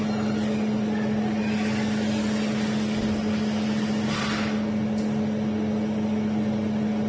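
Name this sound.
hum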